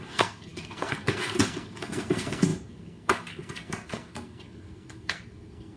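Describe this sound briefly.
Kittens scrabbling at a cardboard box.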